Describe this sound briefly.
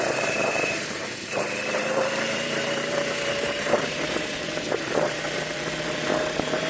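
Yamaha V-Max 1200 motorcycle's V4 engine running under way, its pitch rising and falling as the throttle is opened and closed through the bends, over a steady rush of wind noise.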